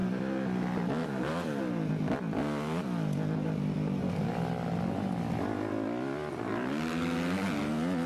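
Dirt bike engine running loud, its pitch rising and falling over and over as the throttle is opened and eased off. It is heard up close from the moving bike.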